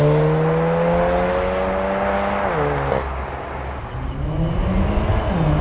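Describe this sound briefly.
Porsche Macan G2 with a Stone turbo-back exhaust (eddy catalytic downpipe and valved cat-back) accelerating through the gears.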